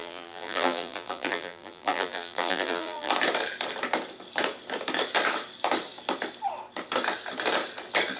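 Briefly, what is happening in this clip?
Plastic toys on a Fisher-Price baby jumper's activity tray clicking and rattling irregularly as a baby handles them, with a few short baby vocal sounds.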